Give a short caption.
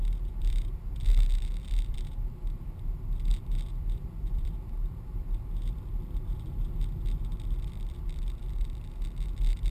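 Car driving, heard from inside the cabin: a steady low rumble of road and engine noise, with frequent short rattles and scrapes.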